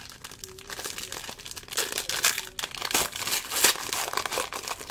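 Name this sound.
foil wrapper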